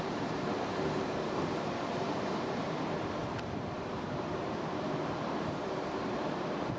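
London Midland Class 172 diesel multiple unit moving away along the platform, its underfloor diesel engines running with a steady hum over wheel and rail noise.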